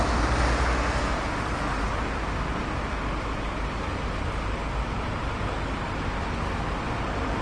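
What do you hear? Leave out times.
Single-deck bus idling at a stop, a steady low rumble, while road traffic goes by.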